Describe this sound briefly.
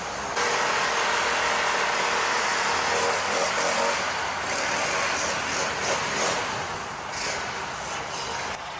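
Petrol cut-off saw grinding into asphalt.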